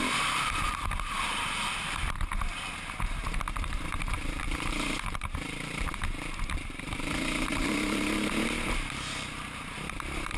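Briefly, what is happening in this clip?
Dirt bike engine heard on board. It revs up in repeated rising sweeps and drops back as the rider accelerates and shifts along the trail, with frequent knocks and rattles from the rough ground.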